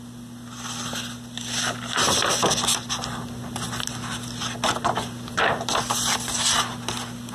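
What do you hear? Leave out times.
Soft paper rustling and light clicks of a book's pages being handled and turned, in two bouts.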